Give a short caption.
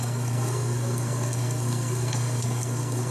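Chicken egg roll deep-frying in a saucepan of hot vegetable oil: steady sizzling with scattered small pops, over a steady low hum.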